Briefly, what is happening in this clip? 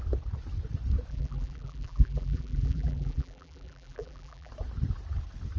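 Wind gusting over the microphone: an uneven, buffeting low rumble that rises and falls in gusts.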